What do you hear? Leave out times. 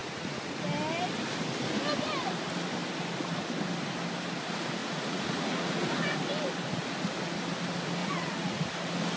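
Small waves breaking and washing up a sandy beach.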